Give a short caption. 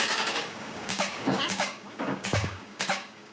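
Workshop work on wood: a run of sharp knocks and clatters at an uneven pace.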